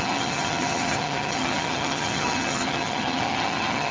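Metal lathe running steadily with a constant whine, while a flat hand file rubs against the spinning steel shaft to chamfer its end before threading.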